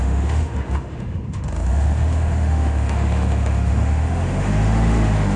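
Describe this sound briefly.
Mahindra 475 DI tractor's diesel engine running and revving as it works the trailer's tipping hydraulics.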